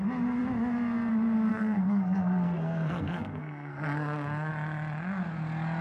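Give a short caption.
Renault Clio rally car's engine running hard as it passes.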